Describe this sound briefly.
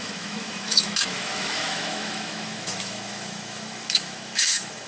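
Thin tin cans and a stainless-steel scouring pad being handled and pressed together by hand: scattered sharp metallic clicks and taps with some scraping.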